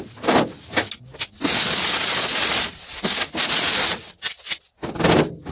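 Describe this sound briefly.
Hammer-and-dolly work on the welded steel roof panel of a 1932 Chevy coupe: bursts of rapid, sharp metal taps with short pauses, planishing the weld seam to bring the highs and lows level.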